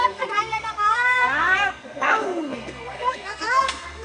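Children's voices calling out with rising and falling pitch, then near the end one sharp bang from a firecracker set off inside the hollow shrine.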